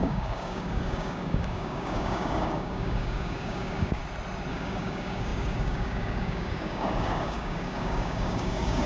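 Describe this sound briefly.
Fire hose nozzle spraying water on a burning truck, a steady rushing hiss over the running of a fire engine's pump engine.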